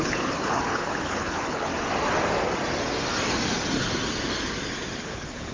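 Black Sea surf breaking and washing up a pebble beach: a steady rushing of waves and foam, dipping a little near the end.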